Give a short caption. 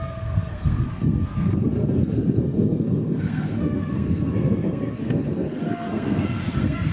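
Buzzing of a homemade RC airplane's motor and propeller in flight, its pitch rising and falling as the plane passes and turns overhead.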